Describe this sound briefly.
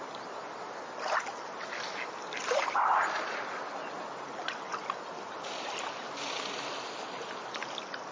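Beach ambience: a steady wash of waves, with birds calling now and then at irregular intervals.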